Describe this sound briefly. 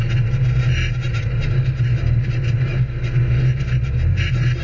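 An off-road vehicle's engine running steadily at an even pitch.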